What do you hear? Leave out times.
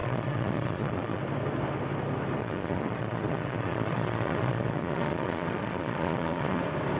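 Steady engine hum of a vehicle travelling at an even cruising speed, mixed with wind and tyre noise on the road.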